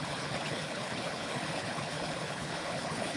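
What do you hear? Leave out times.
Steady rush of water pouring over a low concrete weir and churning down a drainage canal, with a faint low hum beneath it.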